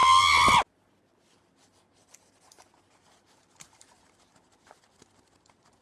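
A child's high-pitched voice crying out in a long wordless squeal that cuts off abruptly about half a second in. Faint rustles and clicks of soft toys being handled follow.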